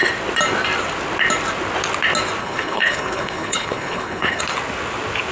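Metal spoon and fork clinking and scraping against a ceramic plate in a string of about ten irregular, sharp clinks.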